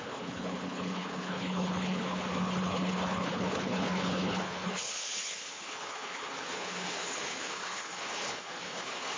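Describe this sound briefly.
CrossCountry Class 170 Turbostar diesel multiple unit approaching, the steady drone of its underfloor diesel engines growing louder.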